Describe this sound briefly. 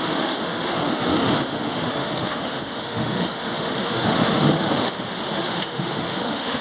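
Hailstorm.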